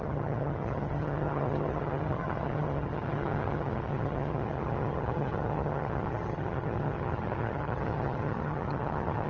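Steady outdoor rumble of distant road traffic: an even, low hum with no clear single vehicle standing out.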